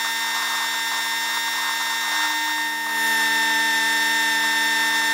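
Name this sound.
hum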